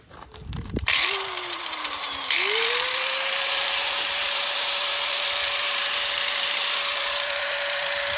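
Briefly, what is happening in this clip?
Corded angle grinder cutting through a wheel screw that spins instead of unscrewing.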